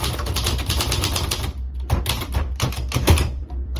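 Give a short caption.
Silver Reed ultra-portable manual typewriter (Royal Mercury) being typed on fast: a dense, quick run of key and typebar strikes, broken by a few short pauses.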